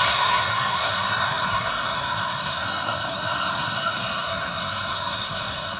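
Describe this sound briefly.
Claas Lexion tracked combine harvester running steadily while cutting wheat: the droning hum of its engine and threshing machinery.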